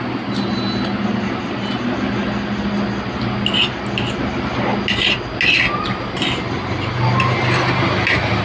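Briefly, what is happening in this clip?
Metal fork clinking and scraping against a plate while noodles are twirled up and eaten.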